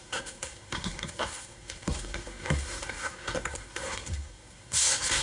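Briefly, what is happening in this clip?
Backing liner of double-sided tape on card being picked up with a pointed tool and peeled back part way: quiet scratching and small clicks.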